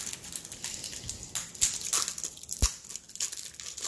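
Clear plastic film wrapped around a rolled canvas crinkling and crackling as fingers handle it and pick at it to unwrap it, with one sharp click about three seconds in.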